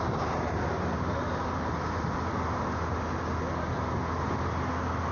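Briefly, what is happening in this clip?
Steady road traffic noise heard from a moving vehicle, a constant low engine drone under the rush of tyres and passing cars.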